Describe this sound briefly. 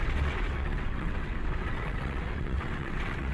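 Steady low engine and road rumble heard from inside a moving vehicle's cabin, with road noise over the top.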